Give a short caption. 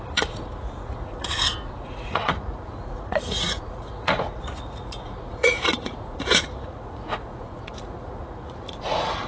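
Snow Peak LiteMax canister stove: butane gas hisses from the opened valve.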